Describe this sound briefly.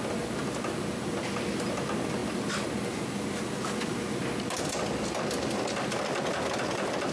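Small metal nuts and washers being fitted and turned onto panel studs by hand.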